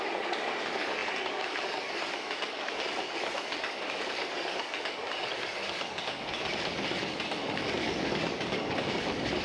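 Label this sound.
freight train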